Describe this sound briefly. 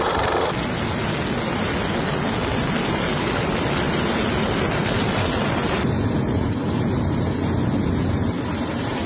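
Helicopter turbine and rotor noise.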